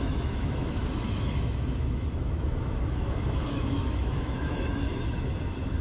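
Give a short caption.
Freight train autorack cars rolling past right beside the track: a steady rumble and clatter of steel wheels on rail, with high wheel squeal tones coming and going.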